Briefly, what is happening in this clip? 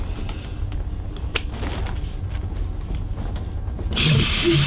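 Bathroom tap running water into a sink.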